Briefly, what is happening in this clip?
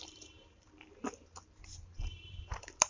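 Close-miked chewing of soft steamed momos dipped in chutney: quick wet mouth clicks and smacks come throughout.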